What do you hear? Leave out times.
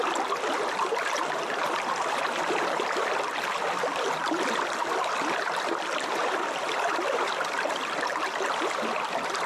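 River water flowing steadily: an even, continuous rush of running water.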